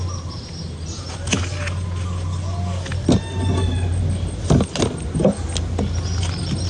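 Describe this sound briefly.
Birds chirping over a low steady hum, with a few sharp knocks and clicks of a knife cutting into a firm green fruit.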